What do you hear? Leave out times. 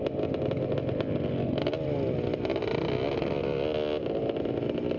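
A sport ATV's engine is running hard under the rider.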